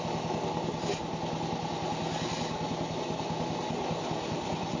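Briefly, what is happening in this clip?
Sandbacken stationary engine running steadily, with a few sharp ticks standing out over its sound.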